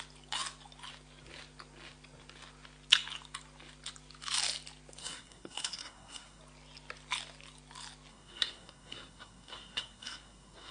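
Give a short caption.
Close-miked biting and chewing of crisp, syrup-soaked jalebi: irregular crunches, some sharp and loud, between quieter chewing, over a steady low hum.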